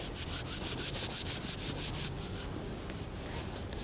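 Hands rubbing briskly together, a quick, even series of dry swishing strokes about six or seven a second that slows and thins out after about two and a half seconds.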